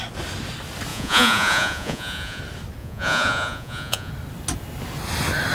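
A woman's heavy breathing: four breathy sighs, each about half a second long, coming every second and a half or so.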